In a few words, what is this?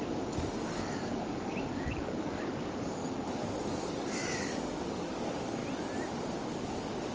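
animal calls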